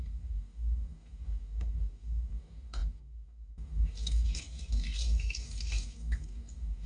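Water pouring, splashing and dripping into a saucepan holding sardines, after a few light knocks. A short scrape or clatter comes near the end.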